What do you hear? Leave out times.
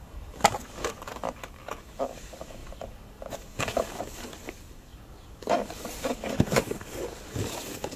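Cardboard box being handled and turned over in the hands: irregular taps, scrapes and rustles of fingers on the cardboard.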